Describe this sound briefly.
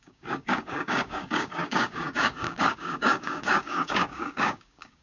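Hand tool working a wooden plank: a few separate scrapes.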